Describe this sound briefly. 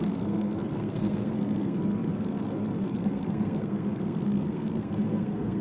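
A car driving: steady engine and road noise, with a few short knocks and rattles.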